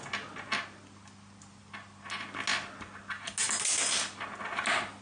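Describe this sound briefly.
Small plastic and metal parts of a motorcycle fuel injector being handled and fitted together by hand: scattered clicks, taps and rubbing.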